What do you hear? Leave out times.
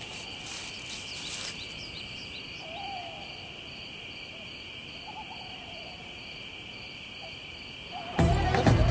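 Forest ambience fading in.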